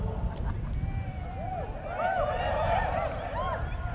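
A large crowd laughing. The laughter is faint at first, swells about a second in, and is fullest near the end.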